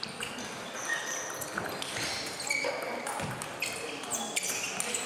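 Table tennis rally: the ball clicking back and forth off the bats and the table in quick succession, with short high squeaks from the players' shoes on the gym floor.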